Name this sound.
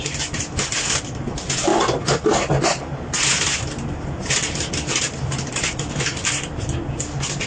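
food handling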